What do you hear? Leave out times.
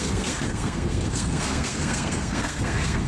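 Class S8 diesel multiple unit running along the track, heard from its open doorway: a steady rumble of wheels on rails, with irregular clicks from the wheels over the track.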